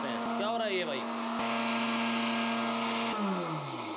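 Electric mixer grinder (mixie) running at a steady speed while grinding spices, then switched off a little over three seconds in, its motor pitch falling as it spins down.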